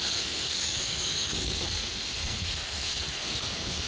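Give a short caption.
Steady outdoor hiss with wind rumbling unevenly on the microphone.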